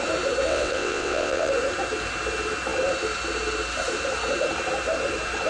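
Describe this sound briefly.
Two Trees Sapphire Plus 3D printer printing at 130 mm/s: its stepper motors sing in short, quickly changing pitched notes as the print head darts back and forth, over a steady high whine and a low hum.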